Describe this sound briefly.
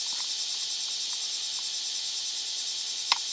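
A steady high insect trill pulses rapidly.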